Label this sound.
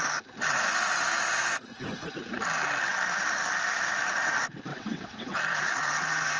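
bench grinder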